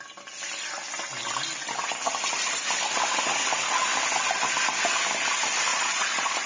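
Tilapia frying in hot oil: a sizzle that swells up about half a second in as the fish goes into the pan, then holds loud and steady with dense fine crackling.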